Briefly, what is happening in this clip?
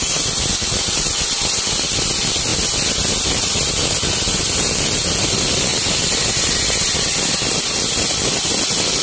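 Band sawmill blade sawing lengthwise through a teak block to rip thin boards: a steady, loud, high hiss of the blade cutting wood over the running machine.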